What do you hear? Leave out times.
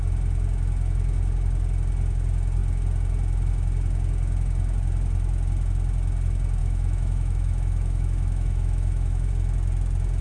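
Steady low rumble of a double-decker bus in motion, engine and road noise heard from inside on the upper deck.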